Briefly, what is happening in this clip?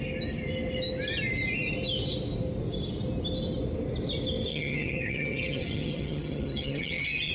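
Several birds chirping and trilling over one another, with a faint steady hum underneath.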